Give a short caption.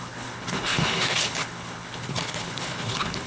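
Two-month-old doughnuts handled in a cardboard doughnut box.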